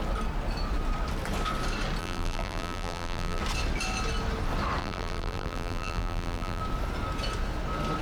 Funchal, Marina - boats resting
(bianaural) marina is packed with boats and yachts. the steel wires pat on the masts and the boats squeak and creack when they rub against the jetties. some activity in the restaurant in the marina. in the background very distinct sound of Funchal, roaring engines of old Volvo buses.
Funchal, Portugal, 9 May 2015